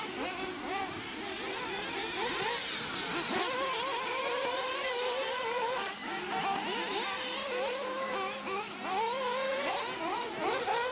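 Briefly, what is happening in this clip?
Several nitro RC off-road race cars' small engines running together, their pitch rising and falling over and over as they accelerate and back off, the notes of different cars overlapping.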